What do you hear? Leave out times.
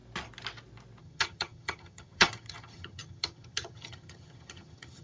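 Irregular clicks and taps of small plastic parts and tools being handled while an RC model jet's landing gear and parts are fitted back together, over a steady low hum.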